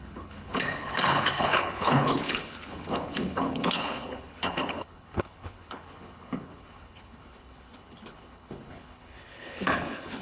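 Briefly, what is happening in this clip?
Hammer striking a sheet-metal repair panel clamped in a bench vise against a comma dolly, stretching the metal to the dolly's curve.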